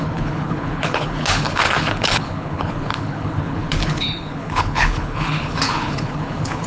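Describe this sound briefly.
Irregular taps, knocks and scrapes of a knife working a block of tofu on a cutting board, over the steady hum of a kitchen range hood fan.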